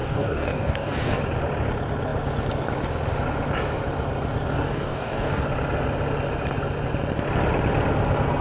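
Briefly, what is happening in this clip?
Small single-cylinder motorcycle engine running steadily while riding a rough dirt trail, with scattered sharp clicks and knocks over the engine.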